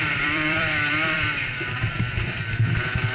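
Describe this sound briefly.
DRR 90 youth ATV's small engine revving up and falling back over and over as it is ridden hard along a bumpy trail, with frequent knocks and rattles from the machine over the ruts.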